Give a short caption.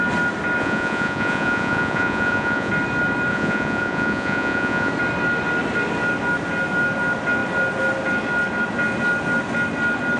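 Freight train of covered hopper cars rolling past at a grade crossing, steel wheels rumbling and clattering over the rails in an uneven, pulsing din. Steady high ringing tones run through it, from the crossing's warning bell ringing continuously while the signals are active.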